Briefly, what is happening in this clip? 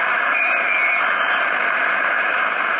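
Steady band noise hissing from the speaker of a homemade 80-metre QRP transceiver in lower-sideband mode as its tuning knob is turned between stations.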